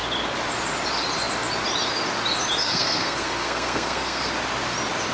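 Small birds giving short, high chirps and calls, scattered and busiest in the first half, over a steady rushing background noise.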